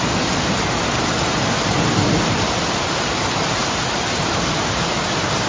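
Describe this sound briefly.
Heavy rain pouring steadily, a dense even hiss of drops on a hard surface.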